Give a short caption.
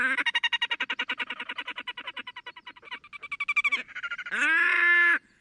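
Red-necked grebes calling.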